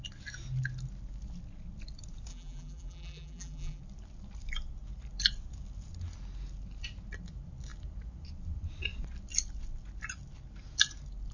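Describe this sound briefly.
Close-miked chewing of fried rice eaten by hand.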